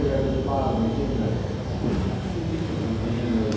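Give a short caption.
Indistinct voices of people talking at a distance, in short scattered snatches over a low steady room hum.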